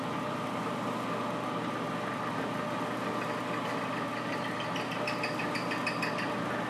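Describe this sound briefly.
Milling machine spindle running a roughing end mill at 350 RPM, cutting a flat into a round bar.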